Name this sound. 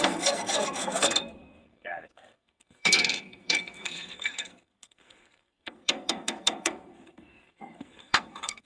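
hacksaw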